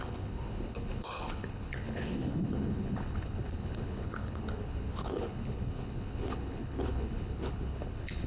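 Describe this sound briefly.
Close-miked chewing of a mouthful of poha, with soft, scattered mouth clicks.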